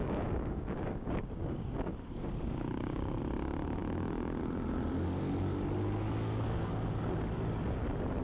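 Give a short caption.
Motorcycle engine running under heavy wind buffeting on the bike-mounted microphone as the bike rides along.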